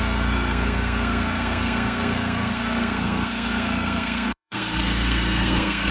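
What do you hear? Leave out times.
Motorboat engine running steadily under way.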